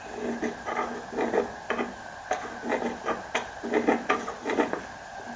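Pencil scratching in a series of short, irregular strokes as a line is marked along a steel rule, over a faint steady hum that cuts off suddenly near the end.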